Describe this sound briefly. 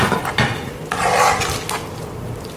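Large metal spoon scooping and scraping thick risotto in a metal pan.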